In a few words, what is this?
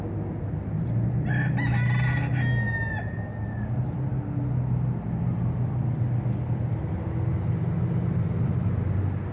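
rooster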